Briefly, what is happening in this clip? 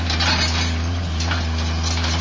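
Diesel engine of a Tata Hitachi EX110 crawler excavator running steadily under working load, with repeated crunching and scraping as the bucket digs into and drags through dry soil.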